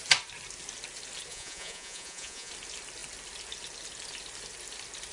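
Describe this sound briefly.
Cornmeal-battered catfish nuggets frying in hot soybean-and-peanut oil in a cast iron skillet: a steady crackling sizzle as a fork turns the pieces.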